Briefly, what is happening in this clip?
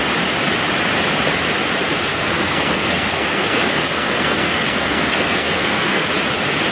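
Shallow stream running over rocks: a steady rushing of water, with short high chirps now and then.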